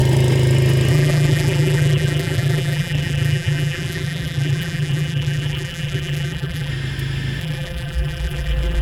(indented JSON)
{
  "title": "水璉村, Shoufeng Township - Cicadas sound",
  "date": "2014-08-28 17:26:00",
  "description": "Insects sound, Cicadas sound, Beside the mountain road, Traffic Sound, Very Hot weather\nZoom H2n MS+XY",
  "latitude": "23.75",
  "longitude": "121.56",
  "altitude": "208",
  "timezone": "Asia/Taipei"
}